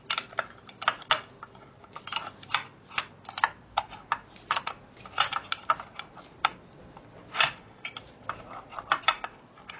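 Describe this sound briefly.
Metal shift fork and shift rail clinking and tapping against the aluminium top cover of a Borg Warner T5 transmission as they are handled and fitted together, in many small, irregular clicks, some in quick clusters.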